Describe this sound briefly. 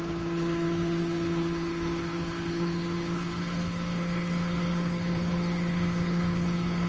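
Old Porsche 911's air-cooled flat-six engine running steadily.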